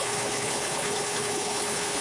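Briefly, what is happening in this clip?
Rikon narrow belt sander running with a 180-grit belt, a steady motor hum under the rasp of a carved wooden bird's head being shaped against the belt.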